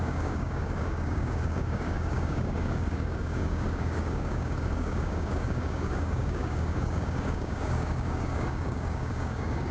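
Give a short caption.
Yamaha XT 660Z Ténéré's single-cylinder four-stroke engine running at a steady highway cruise, a constant low drone mixed with the rush of wind and road noise over an on-bike camera microphone.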